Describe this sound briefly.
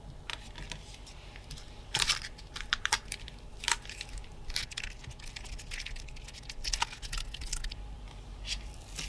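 Strip of tape being pulled and pressed by hand onto a silicone resin mold.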